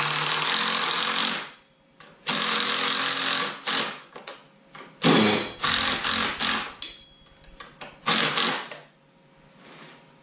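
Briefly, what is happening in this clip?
Cordless drill running in bursts as it works into aluminum square tube.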